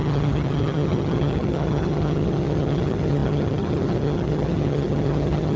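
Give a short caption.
Robinson R44 helicopter cabin noise in flight: the piston engine and rotors drone steadily.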